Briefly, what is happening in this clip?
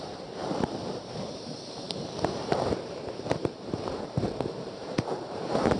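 A whiteboard being wiped clean by hand, with irregular rubbing strokes and knocks against the board.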